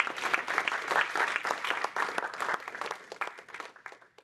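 Audience applauding, the clapping thinning and fading near the end before cutting off abruptly.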